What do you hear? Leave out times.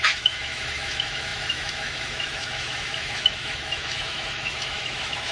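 Metal lathe spinning a repulsion-induction motor rotor while a wire brush scrubs its blackened commutator: a steady hiss with a whine and light regular ticking.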